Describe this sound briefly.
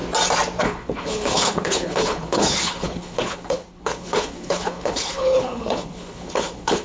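A metal spoon stirring chopped vegetables in a stainless steel pot, clinking and scraping against the pot's sides in quick, irregular knocks.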